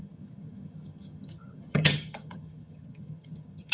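Scissors cutting through satin ribbon with one loud snip about halfway, then the sharp click of a long-necked utility lighter sparking alight near the end, among faint handling rustles.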